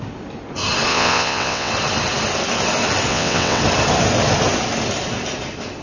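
Black sewing machine with an add-on electric motor running at speed, stitching a seam through fabric. It starts abruptly about half a second in, runs steadily for about four seconds, then slows and stops near the end.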